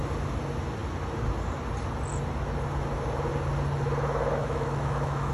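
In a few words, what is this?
cedar waxwing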